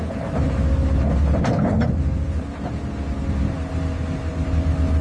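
Tracked excavator's engine running steadily as the boom and bucket move. A sharp clank comes a little under one and a half seconds in, with a weaker one just after.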